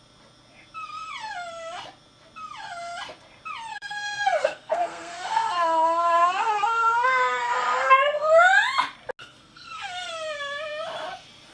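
A bull terrier howling and whimpering: three short cries falling in pitch, then one long wavering howl that rises near its end, then another falling cry.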